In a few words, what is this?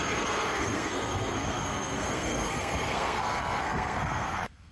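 traffic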